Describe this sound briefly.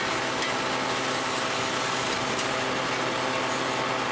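Hydraulic power unit running steadily, driving an H-beam hydraulic pile extractor.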